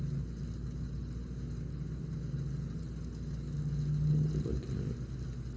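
A steady low hum with a faint droning tone that comes and goes, swelling a little about four seconds in.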